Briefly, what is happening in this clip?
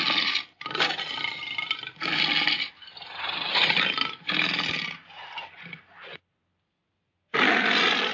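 Recorded tiger roars and growls: one short call.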